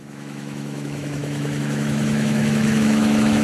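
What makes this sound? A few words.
helicopter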